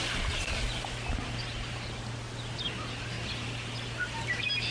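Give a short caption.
Young kittens mewing faintly a few times.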